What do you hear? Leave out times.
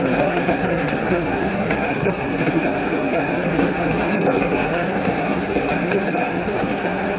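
Steady heavy rain falling on glass and a wet road, an even hiss with many small drop ticks.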